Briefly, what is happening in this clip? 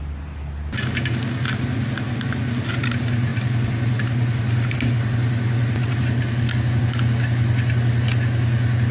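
A steady low mechanical hum, like a motor running, with scattered light clicks over it; it starts and cuts off abruptly.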